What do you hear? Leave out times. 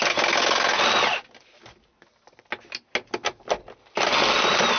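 Cordless drill spinning a 12 mm socket to undo the handbrake lever's mounting bolts, in three short runs of the motor.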